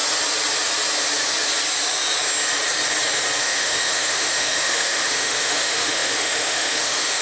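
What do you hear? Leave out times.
Dyson Supersonic hair dryer running steadily, a constant rush of air with a faint high steady whine.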